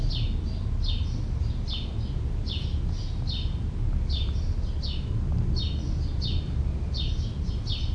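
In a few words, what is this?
bird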